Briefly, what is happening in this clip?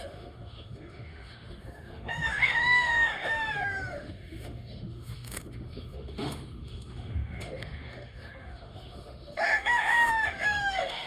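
Game chickens.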